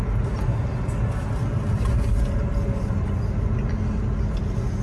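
Steady low rumble of road and engine noise inside a moving Buick's cabin, with a brief louder thump a little over two seconds in.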